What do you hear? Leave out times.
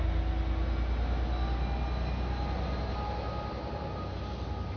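V/Line N class diesel-electric locomotive N453 with its EMD two-stroke V12 engine, pulling away under power, with a rising whine as it gathers speed.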